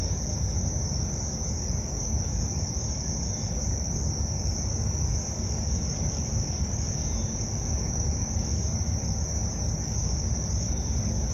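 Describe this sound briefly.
Steady, high-pitched chorus of insects trilling without a break, over a low background rumble.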